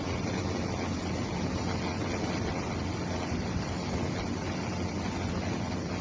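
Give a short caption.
Steady engine and propeller drone of the aircraft filming the footage, heard from inside it.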